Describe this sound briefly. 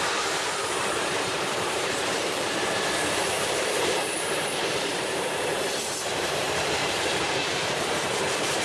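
Freight train of coal hopper and gondola cars rolling past close by: a steady, loud rolling noise of steel wheels on rail, with faint high-pitched wheel squeal.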